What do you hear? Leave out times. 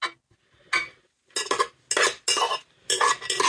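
Metal spoon and fork scraping and clinking against a metal muffin tin as food is scooped out, in irregular bursts with short pauses between them.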